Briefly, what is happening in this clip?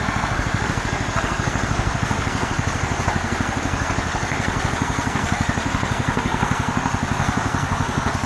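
Portable sawmill's engine idling steadily, not cutting.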